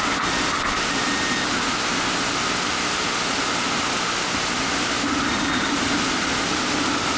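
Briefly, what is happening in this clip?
Hands digging through loose beach sand for a metal-detector target over a steady background hiss.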